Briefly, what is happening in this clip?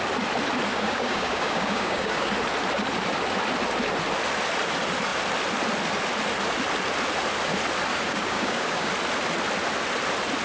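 Shallow mountain stream rushing over rocks in a steady, loud flow of water.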